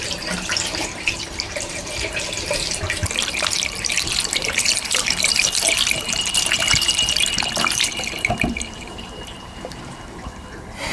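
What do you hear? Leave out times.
Water running from a bathroom tap and splashing into the sink. It grows louder.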